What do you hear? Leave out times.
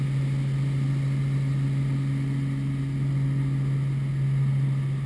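Light helicopter's engine and rotors heard from inside the cabin.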